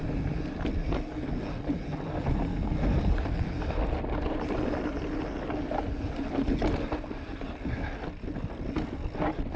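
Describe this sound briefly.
Mountain bike rolling along a dry dirt singletrack: tyres on dirt and loose rock under a steady hum.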